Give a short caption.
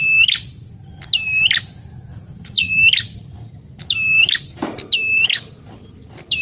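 Ashy tailorbird (prenjak kepala merah) calling.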